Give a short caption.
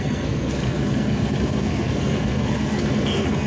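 Motor vehicle engine running at low speed in slow road traffic: a steady low drone with road noise.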